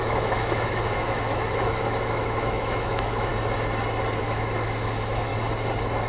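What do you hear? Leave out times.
Sugar cane harvester and the tractor hauling its bin, running together while cutting cane: a steady drone of heavy diesel machinery.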